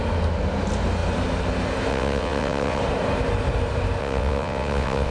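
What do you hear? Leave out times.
Off-road 4x4 engine running steadily at low revs: a continuous low rumble with a faint steady hum over it.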